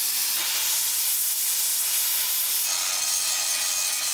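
Plasma cutter hissing as it cuts through a steel winch bracket. About three seconds in, an angle grinder's steady whine joins the hiss as the cut piece is ground.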